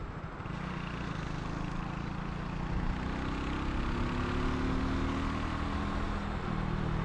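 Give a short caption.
Vitacci XMT 250 single-cylinder motorcycle engine running under way as the bike accelerates.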